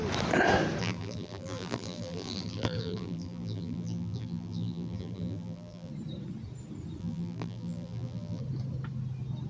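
Birds calling in the background: a run of low, arching notes repeated several times, with faint high chirps. A short rustling burst about half a second in and a few light clicks come from the angler pushing out the carbon pole.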